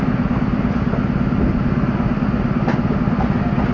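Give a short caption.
Diesel-hauled passenger train heard from on board while under way: a steady, unbroken engine drone.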